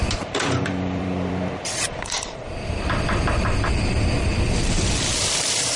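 Commercial-kitchen sounds in quick succession: sharp clicks and knocks, then a chef's knife striking a cutting board several times in quick succession about three seconds in, then the steady hiss of food frying in deep-fryer oil near the end.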